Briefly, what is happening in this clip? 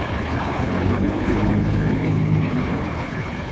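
Street traffic.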